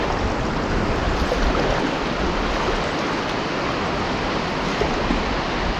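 Steady rush of river current flowing around a canoe moving through riffled water.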